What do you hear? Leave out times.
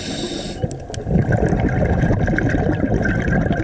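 Scuba diver breathing through a regulator underwater.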